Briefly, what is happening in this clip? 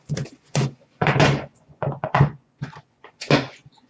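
Hands opening a metal trading-card tin and handling the card pack inside: a dense run of clicks, knocks and rustles.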